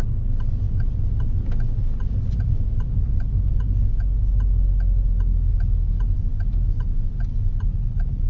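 Car's turn-signal indicator ticking evenly, about three ticks a second, over the steady low rumble of the engine and road noise inside the cabin.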